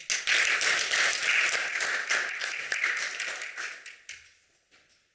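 Audience applauding: a short round of clapping that fades away and stops about four seconds in.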